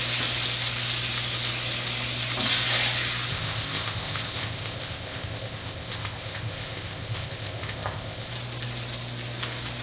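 Food frying in hot oil: a steady sizzle with scattered crackles and one sharp knock about two and a half seconds in, easing off slightly toward the end. A steady low hum runs underneath.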